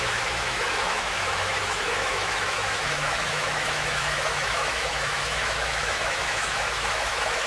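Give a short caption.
Muddy floodwater rushing steadily, pouring in a torrent over the edge of a wall.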